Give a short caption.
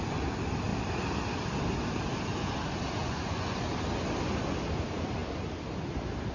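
Rough sea surf breaking over shore rocks and sand: a continuous rush of whitewater that swells and eases slowly as the waves come in.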